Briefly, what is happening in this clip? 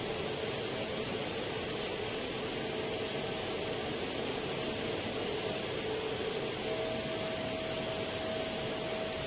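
Steady hum and rush of running machinery, with a faint whining tone that comes and goes.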